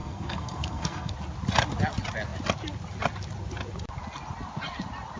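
A pony cantering on a sand arena, its hooves landing as irregular dull thuds over a steady low rumble, with a few short honk-like calls.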